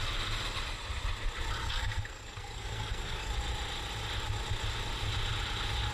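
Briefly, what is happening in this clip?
Racing kart engine running hard through a lap.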